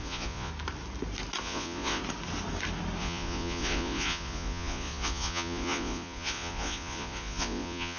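Irregular small clicks and taps of plastic and metal being handled, with faint rustling of gloved hands, as the wound-up flat coil spring of a Dyson vacuum cleaner's cord rewind is worked into its housing. A few of the clicks stand out louder, about one, two and a half and seven seconds in.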